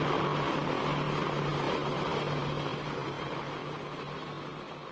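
Propeller aircraft engine drone, a steady throbbing hum that fades away over the last couple of seconds.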